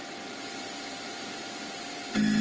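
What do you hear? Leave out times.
Stepper motors of a homemade wire-laying 3D printer: a steady faint hum.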